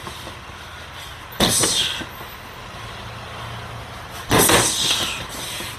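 Two hard gloved strikes landing on a freestanding heavy bag, about three seconds apart. Each is a sharp thud with a brief tail.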